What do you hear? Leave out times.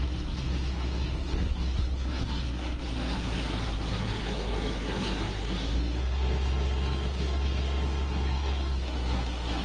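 Motor of a small coaching launch running steadily, its pitch shifting down and back up several times as the throttle changes, with a rushing noise of wind and water over it.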